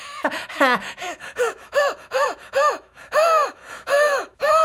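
A man laughing hard, a run of about a dozen breathy ha-ha bursts, with the last few drawn out longer.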